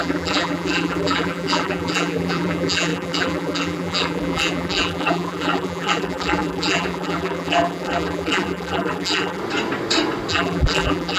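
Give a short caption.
Steady, regular ticking that runs under everything.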